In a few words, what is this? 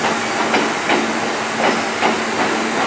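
train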